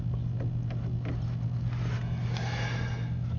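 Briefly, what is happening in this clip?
Steady low electrical hum from a running vacuum-tube television chassis, with a few small clicks and scrapes as a glass tube (a 6AW8) is worked out of its socket while the set is live.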